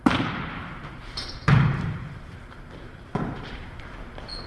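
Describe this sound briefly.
A volleyball being struck by players' hands and forearms.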